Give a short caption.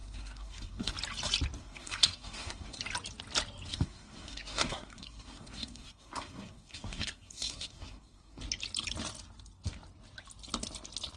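Wet squelching and dripping as tied fabric is squeezed and kneaded in a tub of elderberry dye.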